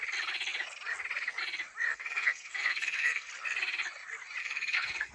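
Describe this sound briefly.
Frogs croaking at a pond's edge: first a quick run of separate calls.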